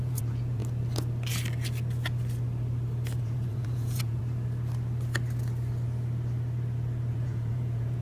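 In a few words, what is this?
cards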